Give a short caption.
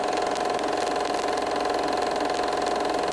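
A steady mechanical whirr with a constant hum and faint scattered ticks.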